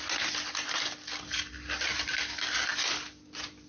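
Paper strips rustling and crinkling in the hands as they are bent and slotted into one another: a few short, sharp rustles with a quieter lull near the end.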